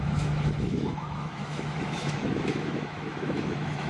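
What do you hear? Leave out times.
Diesel train engine running with a steady low drone over the rumble of a train moving through the station yard.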